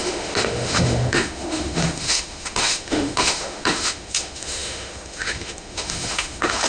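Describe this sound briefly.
Metal cutlery clicking and scraping against a plastic plate at irregular intervals while food is picked up, with chewing between the clicks.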